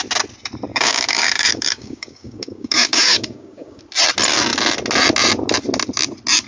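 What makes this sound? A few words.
packing tape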